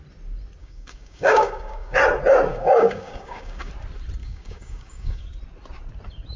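A dog barking four times in quick succession, starting about one and a half seconds in.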